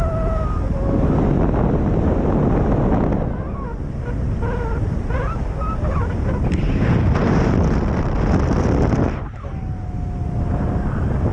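Wind buffeting the microphone as a loud, rumbling steady rush, with a few faint short whistled calls over it and one longer, steadier call about nine and a half seconds in.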